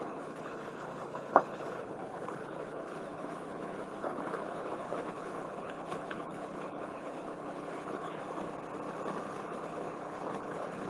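Suzuki Burgman motor scooter running steadily while riding slowly up a bumpy gravel road, its engine mixed with tyre and road noise. A single sharp knock about one and a half seconds in.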